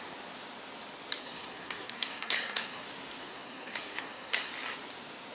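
Small, sharp, irregular clicks of a metal lock pick inserted into a clear acrylic practice padlock's keyway and working its pin stacks while a tension wrench holds the plug, the busiest and loudest cluster about halfway through.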